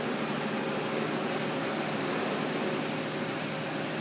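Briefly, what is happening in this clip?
Milnor continuous batch washer line and the surrounding industrial laundry machinery running: a steady, loud mechanical din with a constant low hum.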